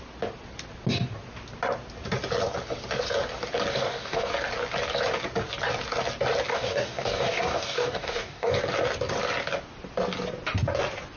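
A spoon stirring and scraping a thick, wet mixture of glue and sand in a plastic tub: steady scraping with small irregular clicks. A single sharp knock, the loudest sound, comes about a second in, just before the stirring starts.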